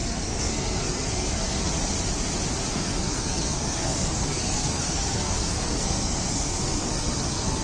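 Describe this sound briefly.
Fast-flowing mountain water rushing: a steady, even noise with no breaks.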